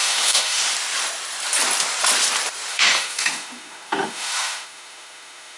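Fabric rustling as a fleece-lined field jacket is pulled on, then a sharp click about three seconds in, the loudest sound, followed by a couple of lighter knocks as a small perfume bottle is picked up off a shelf.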